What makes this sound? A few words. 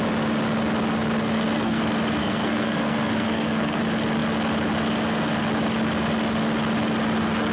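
engine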